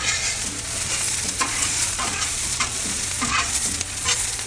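Sliced bell peppers and onions sizzling on a hot steel flat-top griddle at about medium-high heat, while a metal spatula scrapes and tosses them across the cooktop in several short strokes.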